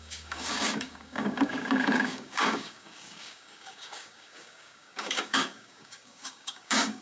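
The EcoFlow Glacier portable fridge's plastic battery pack is slid out of its slot in the side of the cabinet: hard plastic scraping and rubbing, ending in a sharp click about two seconds in. A few short plastic clicks and knocks follow near the end as fingers work at the empty slot.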